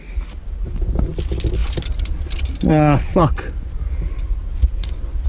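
Climbing gear clinking and jangling on a harness: carabiners and protection knocking together as the climber rummages through the rack, in a quick cluster of metallic clicks about one and a half seconds in and a few single clinks later, over a low rumble.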